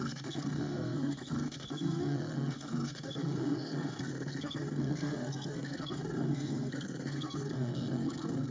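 Homemade CMOS noise machine (4017 sequencer, 40106 oscillator bank, 4046 VCO) putting out a thick, low, buzzing mass of clashing tones with scattered clicks, run through its fuzz and PT2399 echo delay.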